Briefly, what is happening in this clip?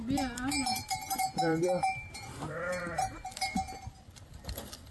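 Goats bleating, one wavering call after another, about eight calls in all with short gaps between them.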